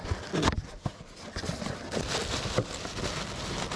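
Tissue paper crinkling and rustling as an ornament is unwrapped from a small cardboard box, with light knocks of cardboard being handled. The crackling runs on densely through the second half.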